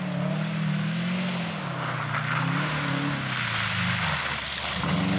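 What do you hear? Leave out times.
2012 Subaru WRX's turbocharged 2.5-litre flat-four engine revving up and down repeatedly as the car's wheels spin and churn through deep snow. The engine pitch swings up and falls away several times.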